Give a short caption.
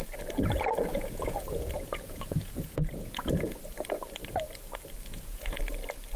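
Muffled underwater water noise.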